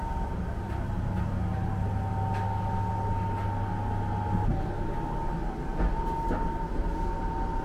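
Steady low mechanical rumble with a faint steady high hum and a few light clicks.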